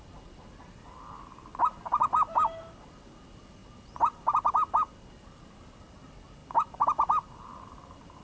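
Zebra dove (perkutut) cooing. It sings three phrases, each a single note followed by a quick run of about four short rolling coos.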